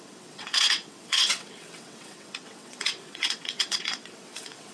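Sharp metal clicks and clinks from a Ridgid OO-R hand pipe threader's die head being handled: two louder clicks about a second in, then a run of lighter, quicker clicks later on.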